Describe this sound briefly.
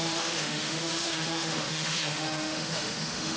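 OXY 2 Pro 215 electric RC helicopter in flight: the Lynx EOX brushless motor and rotor head make a steady whining hum whose pitch wavers up and down as the blades load and unload. Several brief swishes break through the hum.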